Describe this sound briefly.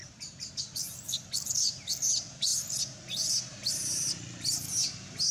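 Baby macaque giving high-pitched squealing distress cries in quick succession, many sliding down in pitch, as it tries to nurse from its mother.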